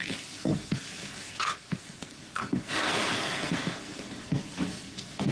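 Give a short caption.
Belongings being handled and packed away: scattered knocks and clunks of objects set down.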